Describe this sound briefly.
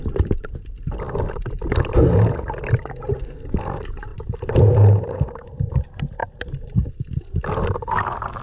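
Muffled water sloshing and gurgling heard by a camera held just below the surface.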